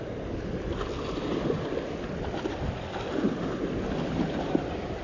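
Sea swell washing and churning against a sandstone rock ledge, with wind on the microphone.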